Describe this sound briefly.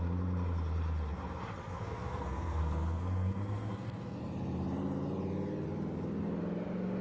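1956 Chevrolet's engine running steadily at low revs.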